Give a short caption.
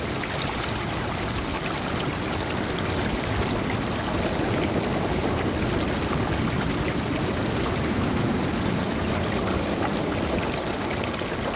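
Lake Michigan waves washing in over a stony shore, water rushing and trickling between the rocks.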